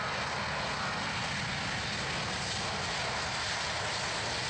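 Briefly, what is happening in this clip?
Rolls-Royce Trent turbofans of a twin-engine Boeing 777 airliner running at takeoff thrust during the takeoff roll.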